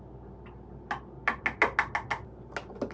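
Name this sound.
bottles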